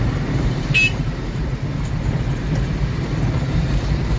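Steady low rumble of the van's engine and tyres, heard from inside the cabin while driving in city traffic. A short high-pitched chirp comes about a second in.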